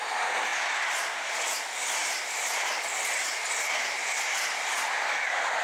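CrossCountry HST, a class 43 power car with Mark 3 coaches, running through the station at speed. The noise swells as the power car arrives about half a second in, then pulses evenly about twice a second as the coaches' wheels go by, and begins to fade near the end.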